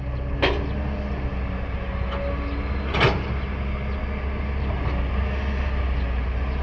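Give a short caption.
Kobelco SK200 hydraulic excavator's diesel engine running steadily while it digs and swings.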